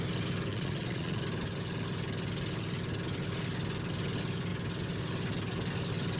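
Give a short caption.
Gasoline engine of a motorised outrigger boat (bangka) running steadily under way, with a steady hiss of water and wind over it.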